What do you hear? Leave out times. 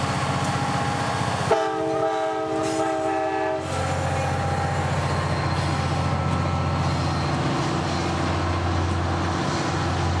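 Virginia Railway Express RP39-2C diesel locomotive approaching and passing, its engine drone growing steadily louder.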